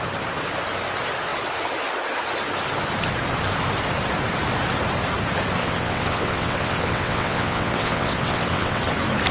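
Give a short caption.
Waterfall: a steady rush of falling water.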